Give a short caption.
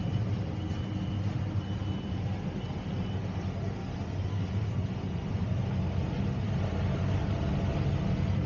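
Towboat's engines running steadily under way while towing a boat alongside.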